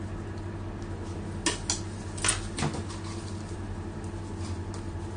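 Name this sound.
kitchen utensils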